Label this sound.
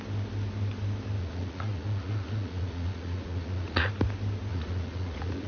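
film soundtrack noise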